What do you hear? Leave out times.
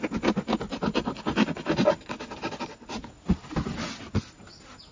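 A knife cutting through a cardboard carton: irregular rasping cuts, scrapes and taps as the cardboard is sliced and handled.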